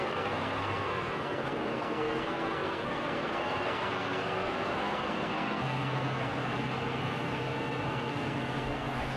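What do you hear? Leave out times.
New Holland tractor engine working its front loader, running steadily and pulling harder in two spells as it lifts and carries soil, over continuous machinery noise.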